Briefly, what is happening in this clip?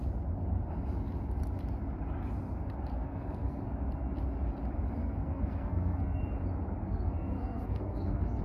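Steady outdoor ambience dominated by a constant low rumble, with no distinct events standing out.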